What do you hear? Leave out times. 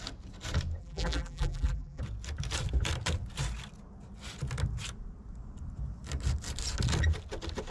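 Irregular clicking and crunching of brittle, corroded copper radiator fins being picked and cut away with a hand tool, in uneven clusters of sharp clicks.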